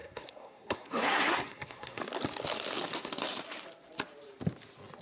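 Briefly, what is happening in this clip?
A sealed cardboard trading-card box being handled: cardboard rubbing and tapping, with crinkling and tearing of its wrapper in bursts.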